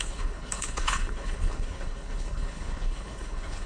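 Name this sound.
computer clicks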